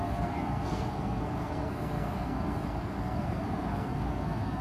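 Steady rumble and running noise of an MTR metro train moving slowly alongside a station platform.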